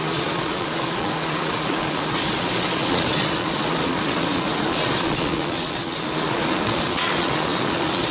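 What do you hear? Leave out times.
Tissue-paper packing machine running with a steady hum and clatter of its mechanisms. Short hisses of compressed air from its pneumatic cylinders come several times.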